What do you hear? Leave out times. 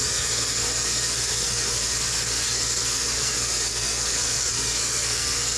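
Cordless drill with a small bit boring through the solid plastic of a fence tester's ground-probe handle. Two sharp clicks come first.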